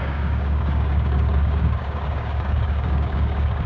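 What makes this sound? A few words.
truck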